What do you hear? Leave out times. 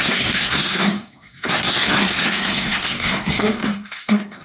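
Ferrets scrabbling and knocking about with a play tube on the floor: a rapid clattering rustle in two bursts.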